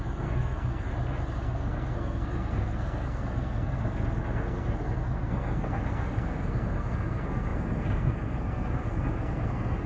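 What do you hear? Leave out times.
Heavy diesel engine of a crawler excavator running steadily at close range, a deep, even drone.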